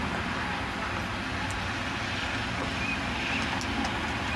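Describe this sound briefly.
Steady outdoor background rumble and hiss.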